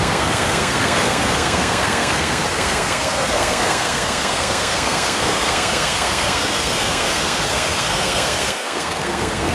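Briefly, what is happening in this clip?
Steady rushing noise of flowing and falling water mixed with wind on the microphone.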